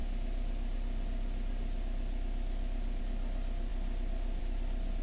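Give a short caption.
Suzuki Swift's 1.3-litre four-cylinder engine idling steadily, heard from inside the cabin. It is idling a little high, over 900 rpm, and is not yet fully warm. The car has a brake-booster vacuum leak that makes it run lean at idle.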